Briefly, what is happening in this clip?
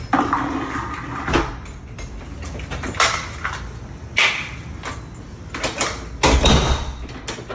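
A door fitted with a newly installed mortise lock being swung and its lock worked, its latch and bolt making a string of sharp metallic clicks and clacks at irregular intervals, a few of them much louder knocks.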